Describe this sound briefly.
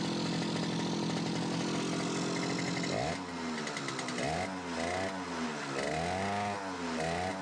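Yamaha YL2C Trailmaster 100 two-stroke motorcycle engine running steadily.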